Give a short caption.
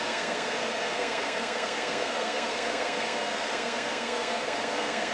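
Dyna-Glo Delux 50,000 BTU kerosene forced-air heater running with a steady rush of air from its fan.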